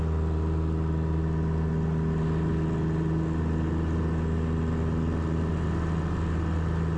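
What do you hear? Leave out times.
Piper Cherokee PA-28-180's four-cylinder engine and propeller at full takeoff power, heard from inside the cabin.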